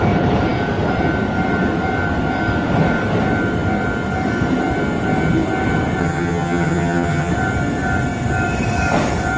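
Keisei 3000 series electric train dying away after pulling out of the station: its loud running noise just before fades to a steady rumble, with a thin steady whine over it.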